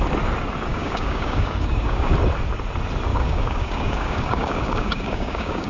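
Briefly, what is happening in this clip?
Wind buffeting the microphone of a camera on a moving mountain bike, a heavy uneven rumble, mixed with tyre and trail noise over rock and gravel.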